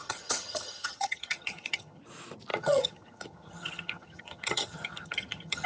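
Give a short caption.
Close-up eating sounds of panipuri: crisp hollow shells cracking and crunching in the mouth, and the spiced water slurped, with several short squeaky sounds that fall in pitch.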